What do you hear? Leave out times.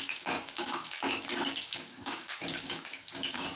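Hot oil sizzling and crackling as cashews, bay leaves and whole spices fry in a nonstick kadai, stirred with a steel spatula. It is a dense, even crackle throughout.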